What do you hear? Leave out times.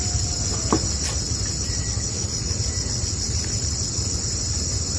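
Insects, crickets or cicadas, chirring in a steady, high, finely pulsing chorus.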